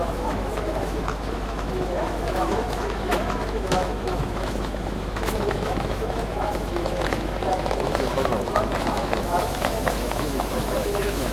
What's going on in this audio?
Suitcases are moving (rolling) down the platform
People talking
Voronezh main rail-way terminal